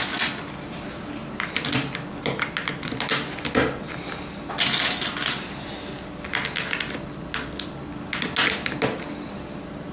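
Plastic Lego tiles clicking and tapping as they are handled and pressed onto a Lego baseplate: irregular, sharp clicks, some in quick clusters.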